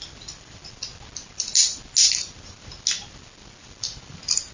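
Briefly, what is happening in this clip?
Small Lego plastic pieces clicking and tapping together as they are handled and fitted: a series of short, sharp clicks at an uneven pace.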